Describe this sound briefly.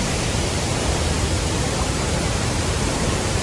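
A waterfall rushing steadily into its rocky plunge pool.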